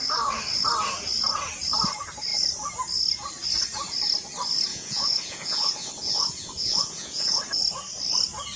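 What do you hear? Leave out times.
White-breasted waterhen calling.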